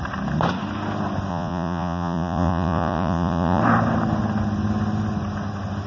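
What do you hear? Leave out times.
Honda Ridgeline's V6 engine working under load on a steep dirt hill climb.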